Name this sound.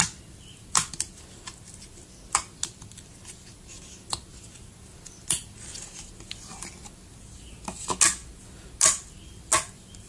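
slime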